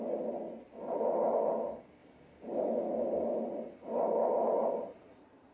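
Bronchovesicular (mixed) breath sounds as heard through a stethoscope on the chest: two breaths, each an inhale and an exhale of about equal length with a brief dip between them, and a short pause before the second breath. This mixed breathing is heard where solid lung tissue lies deep or is scattered among aerated lung.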